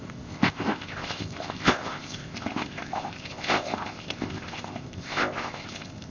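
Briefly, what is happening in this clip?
Shallow muddy water splashing and sloshing in irregular bursts as people wade through it.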